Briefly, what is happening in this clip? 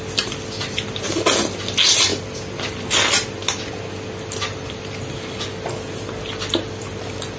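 Close-miked hand-eating sounds: chewing and wet mouth clicks while fingers squish soaked rice in a steel bowl of pakhala. The clicks are scattered.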